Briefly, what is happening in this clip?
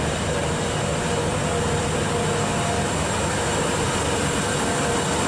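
Class 175 diesel multiple unit pulling out and accelerating away.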